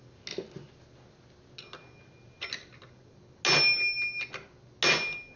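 Hammer striking a large flat-head screwdriver set against a chainsaw clutch to tighten it: two sharp metallic blows about a second and a half apart, each with a brief ring. A few faint clicks of metal parts being handled come before.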